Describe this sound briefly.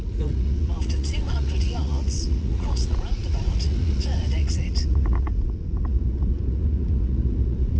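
Road noise heard inside a moving car on a wet road: a steady low rumble of engine and tyres.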